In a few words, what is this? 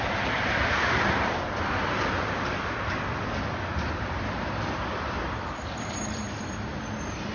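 freight train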